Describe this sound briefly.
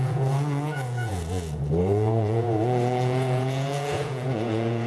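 Hummer H3 rally-raid truck's engine at high revs as it approaches and slides through a gravel corner.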